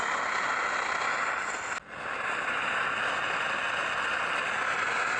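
SVEA 123R-style brass liquid-fuel camp stove burning with a steady hiss under a pot of water, with a brief dropout about one and a half seconds in.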